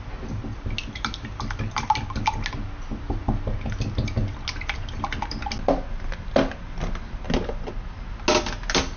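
Kitchenware clinking and knocking: light clicks through the first half, then five sharper knocks in the second half.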